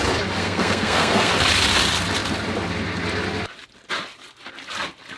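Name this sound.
cement mixer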